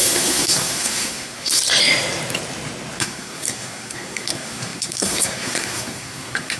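A deck of cards handled and shuffled by hand: scattered soft clicks and rustles as the cards slip against each other, with a brief longer rustle about one and a half seconds in.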